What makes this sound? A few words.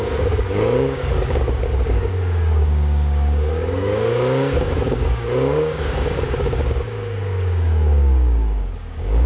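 car exhaust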